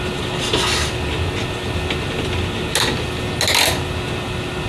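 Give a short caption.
Scattered small metallic clicks and taps of button head screws, lock washers and roll-in T-nuts being handled and fitted by hand into an aluminium extrusion frame.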